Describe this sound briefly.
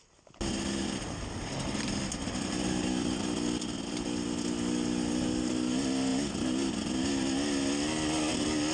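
Husqvarna TE 300 two-stroke enduro motorcycle being ridden, its engine pitch rising and falling with the throttle.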